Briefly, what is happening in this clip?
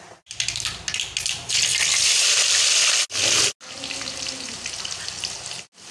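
Chopped tomatoes and green chillies frying in hot oil in an aluminium kadai.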